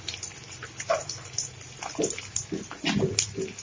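Chopped onions frying in hot mustard oil in a kadai, with a light sizzle and scattered small crackles. A few short low sounds come through about two and three seconds in.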